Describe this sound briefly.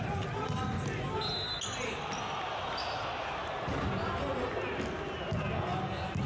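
A basketball being dribbled and bounced on a hard gym floor, with irregular thumps that echo through a large hall. Players' voices and calls carry underneath.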